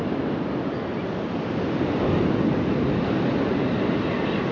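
Loud, steady rush of surf breaking on the beach mixed with wind buffeting the microphone, swelling a little about halfway through.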